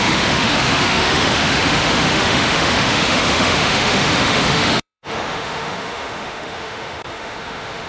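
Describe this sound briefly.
Muddy floodwater of a swollen river rushing over a rocky drop, loud and steady.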